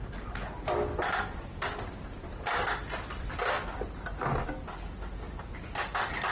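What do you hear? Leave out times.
Irregular clicks and knocks, about a dozen at uneven intervals, a few with a short ring, from parts and tools being handled during repair work, over a faint low steady hum.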